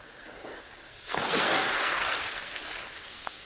Cayeux-sur-Mer, France - The sea at Pointe du Hourdel
Sound of the sea, with waves lapping on the gravels, at pointe du Hourdel, a place where a lot of seals are sleeping.